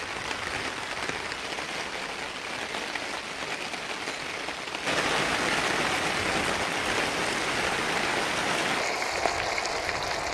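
Steady rain falling, heavier and louder from about halfway through.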